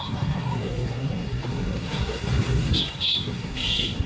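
Busy market street noise: a steady low rumble of traffic and motion, with two short bursts of high-pitched beeping about three and four seconds in.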